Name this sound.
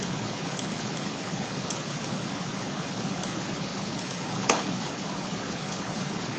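computer keyboard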